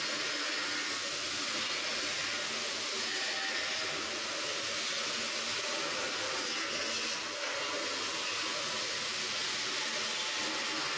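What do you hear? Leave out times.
Arc welding on a steel beam: a steady, loud hiss with a low hum underneath.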